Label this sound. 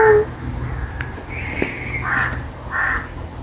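cat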